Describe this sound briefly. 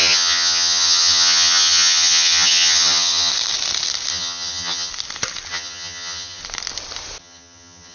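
A piece of meat sizzling in a small frying pan over an open wood fire: a steady frying hiss with fine crackles.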